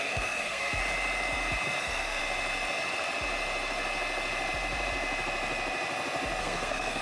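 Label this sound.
hand mixer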